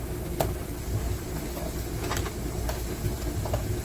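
Pieces of eggplant being set one by one into a frying pan with a little oil, giving a few scattered soft taps and clicks over a steady low hum.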